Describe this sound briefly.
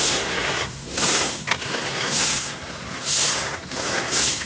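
Sweeping scattered unhulled rice grain across a tiled yard.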